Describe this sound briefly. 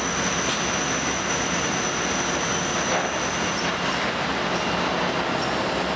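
Steady industrial machine noise of an automated plywood cutting line running.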